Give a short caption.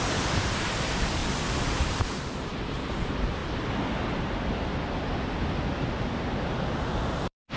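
Waterfall rushing.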